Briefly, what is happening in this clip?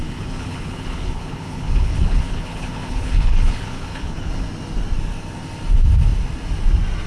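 Flatbed tow truck's engine running to drive its winch while a car is eased down the tilted bed. A faint steady whine sits over a low rumble that swells and fades several times.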